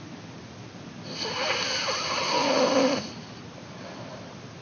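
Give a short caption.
A young child snoring in sleep.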